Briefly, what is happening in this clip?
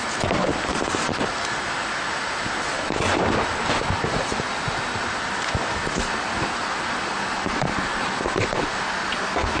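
Steady fan hiss of the space station cabin's ventilation, broken by irregular bursts of crackling and sharp clicks that come and go in clusters.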